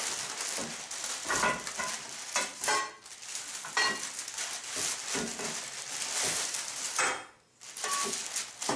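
Plastic wrapping film rustling and crinkling as a bundle of aluminium V-slot extrusion rails is unwrapped, with light clinks of the bare aluminium rails knocking against each other. There is a brief pause near the end.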